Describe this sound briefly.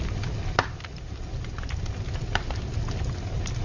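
Fire in a fireplace crackling, with scattered sharp pops over a steady low rumble.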